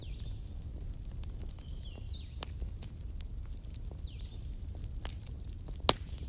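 Low steady background hum with scattered light clicks and one sharp click about five and a half seconds in; short high chirps recur every couple of seconds.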